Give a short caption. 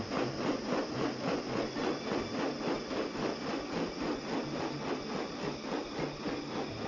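Insects calling.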